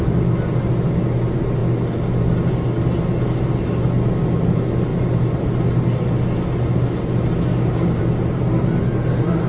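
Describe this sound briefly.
Steady low droning hum with a background hiss.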